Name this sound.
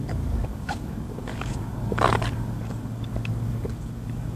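rustling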